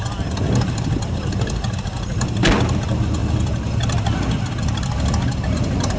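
Hot rod pickup truck's engine running at idle with a steady low rumble, with one short, sharp, louder burst about two and a half seconds in.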